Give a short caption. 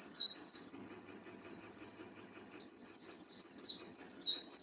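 Oriental white-eye singing.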